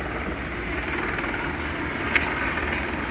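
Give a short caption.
Street ambience: cars passing on the road, with indistinct voices from a crowd of people.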